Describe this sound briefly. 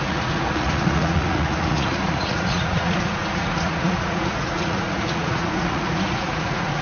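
Water splashing and pattering steadily.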